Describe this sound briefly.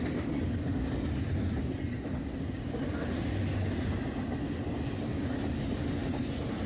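Double-stack intermodal container train passing: a steady rumble and rattle of the well cars and their wheels running over the rails, with no horn.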